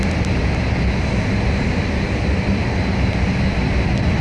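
Steady low background rumble of a large indoor hall's ambience, with a few faint clicks.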